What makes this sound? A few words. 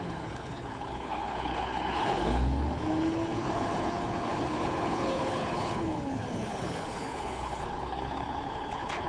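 diesel engine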